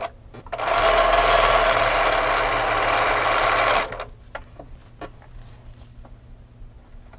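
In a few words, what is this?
sewing machine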